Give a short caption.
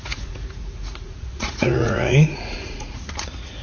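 Plastic card sleeves and the foil wrapper of a 2019 Panini Mosaic basketball pack being handled, crinkling and rustling in scattered bursts with small clicks, as the wrapper is torn open.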